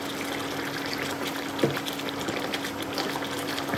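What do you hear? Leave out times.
Rendang sauce simmering and bubbling in a nonstick frying pan while a wooden spoon stirs it, with scattered light clicks of the spoon against the pan. A steady low hum runs underneath.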